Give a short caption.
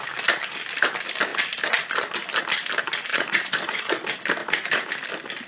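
Ice rattling hard inside a Boston shaker (metal tin sealed over a mixing glass) being shaken vigorously: a fast, steady clatter of ice against metal and glass. The shake chills the margarita and melts some of the ice into it.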